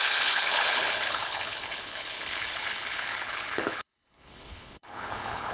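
Water poured into a stainless steel pot of hot sesame oil with garlic, scallion and chili flakes: a loud sizzle that dies down over about three seconds. After a brief silence about four seconds in, the pot sizzles steadily again.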